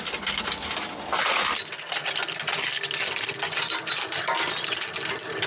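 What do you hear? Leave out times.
Twin-shaft industrial shredder crushing a printer: dense cracking and snapping of plastic housing, with clinking of metal parts between the cutters.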